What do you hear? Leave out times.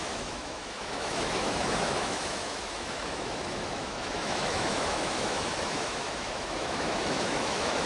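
Ocean surf: waves breaking and washing in.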